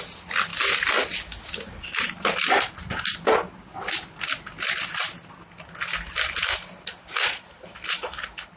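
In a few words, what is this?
Rubik's cube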